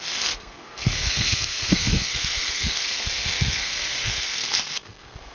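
Compressed air hissing through an air chuck on a coiled air hose into a plastic pop bottle filled with wood shavings, pressurising it through a valve in its cap. A short hiss at the start, then a steady hiss for about four seconds that cuts off suddenly, with a few low bumps under it.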